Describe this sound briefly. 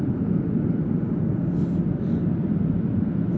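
Steady in-flight cabin noise of a Boeing 737-800.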